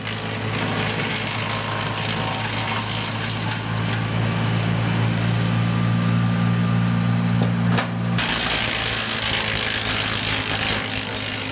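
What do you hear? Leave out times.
Vermeer BC625A wood chipper running on its 25 hp Kohler Command Pro gas engine while wood is fed through it, with crackling and splintering over a steady engine hum.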